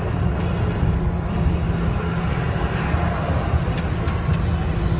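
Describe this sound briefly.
Cab interior of a 2008 Mercedes-Benz Axor truck driving at steady speed through a road tunnel.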